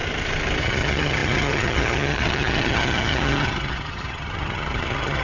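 An engine idling steadily, a low rumble, with a faint click about two and a half seconds in.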